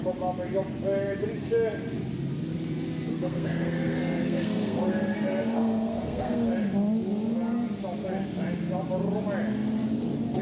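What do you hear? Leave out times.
Autocross race cars' engines revving on a dirt track, their pitch rising and falling again and again as the drivers accelerate and lift off.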